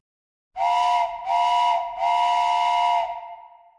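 A steam whistle blows three blasts with a rush of steam: two short ones, then a longer one. Two notes sound together in each blast and fade out after the last.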